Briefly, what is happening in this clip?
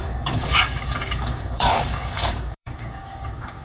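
Dried anchovies rattling in a dry frying pan as they are stir-fried.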